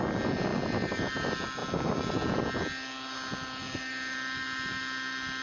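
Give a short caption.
Raptor SE 50 radio-controlled helicopter's two-stroke nitro glow engine running at a steady high pitch with its rotor blades spinning.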